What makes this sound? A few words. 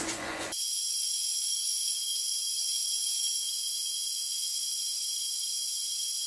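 lathe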